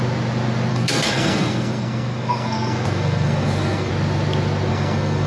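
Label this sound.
machine motor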